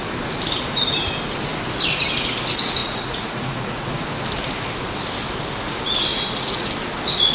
Birds in the valley
Birds singing in the valley of Aiguebrun.
France, 24 September 2011, 16:00